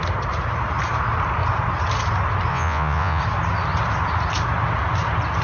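Footsteps on fallen leaves along a woodland path, about two steps a second, over a steady low rumble and hiss.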